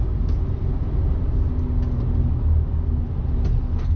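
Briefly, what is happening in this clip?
Semi-truck's diesel engine running steadily as heard from inside the cab while the truck rolls slowly through city traffic, with a few light clicks.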